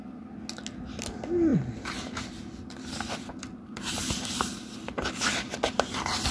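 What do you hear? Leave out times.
Pages of a hardcover picture book being turned by hand: paper rustling and swishing with small taps and clicks of handling. This happens a few times.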